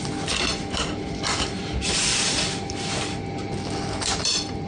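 Kitchen scissors cutting through a crisp Neapolitan pizza crust: a series of sharp snips and clicks from the blades, with a longer crunching cut about two seconds in.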